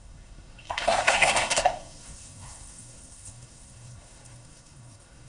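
A paintbrush swished in a jar of rinse water: one splashy burst lasting about a second, near the start.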